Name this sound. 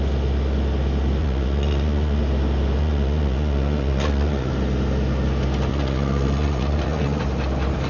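drill rig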